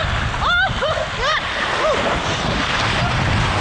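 Water rushing and splashing down a water slide under an inner tube, with wind buffeting the microphone. A woman laughs and whoops in short bits during the first half or so.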